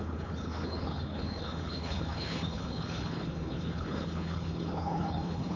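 Steady low outdoor hum, with a small bird chirping several times in short wavy phrases.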